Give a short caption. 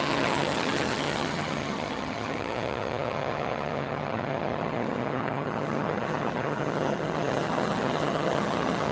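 Jet airliner's engines passing low overhead.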